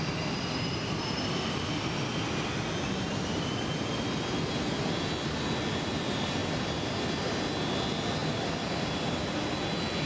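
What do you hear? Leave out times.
McDonnell Douglas MD-83's rear-mounted Pratt & Whitney JT8D turbofans spooling up for takeoff.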